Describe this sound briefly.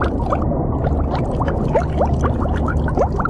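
Underwater water sound: a steady low rumble under a constant, dense stream of bubbling and gurgling, muffled, with little high-pitched sound.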